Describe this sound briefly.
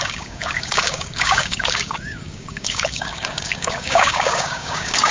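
Hands sloshing and splashing through shallow muddy water in short, irregular bursts while groping for fish.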